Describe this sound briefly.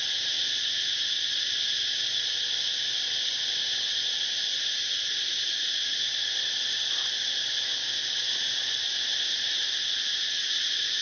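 A steady chorus of insects drones on several high pitches at an even level.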